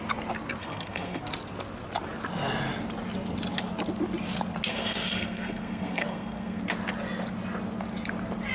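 Close-up eating of cooked sea snails: chewing, with sharp clicks now and then, the strongest about four and a half seconds in, over a steady low hum.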